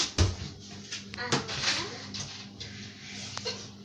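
A dull thump about half a second in, then scattered rustles and light knocks.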